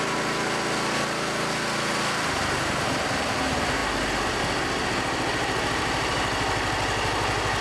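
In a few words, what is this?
mower engine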